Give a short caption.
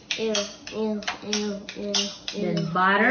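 A metal spoon clinking and scraping against white ceramic bowls as rice is scooped from one bowl into the other, with many short sharp clicks. A person's voice makes wordless sounds in between.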